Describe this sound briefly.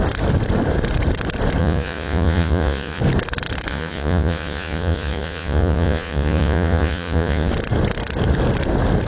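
Seatpost-mounted camera rattling hard in its strap mount on a road bike descending at speed: a constant, irregular clatter of rapid knocks over the rushing wind and tyre noise of the descent.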